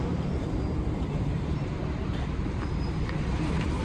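Scania K440IB coach's diesel engine running at low speed as the double-decker pulls slowly away, a steady low rumble.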